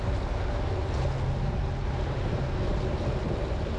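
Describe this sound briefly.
City traffic heard from a moving bicycle on rain-wet streets: a steady low rumble with the hum of nearby vehicle engines coming and going.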